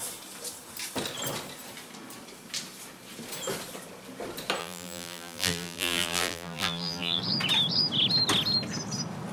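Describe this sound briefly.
A group of people whooping and shrieking in short high-pitched bursts.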